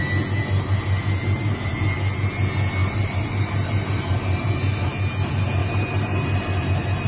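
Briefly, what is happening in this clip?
Luxor WM 1042 front-loading washing machine in its spin cycle with an unbalanced load: a low hum that pulses rhythmically, under a motor whine that rises slowly in pitch as the drum speeds up.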